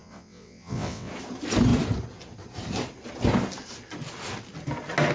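Handling noise from a knapsack sprayer's shoulder strap and buckle being worked by hand: rustling and scattered knocks, the sharpest about one and a half seconds in and another near the end.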